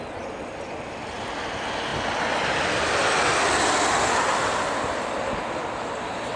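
Twin jet engines of an Airbus airliner at take-off power. The broad jet noise swells to its loudest about three and a half seconds in, then fades as the aircraft climbs away.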